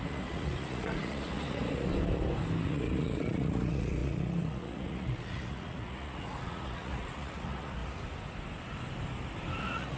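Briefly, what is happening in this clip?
City street traffic: motor vehicles running past close by.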